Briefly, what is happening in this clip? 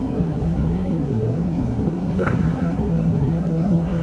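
A steady low rumble with a constant hum.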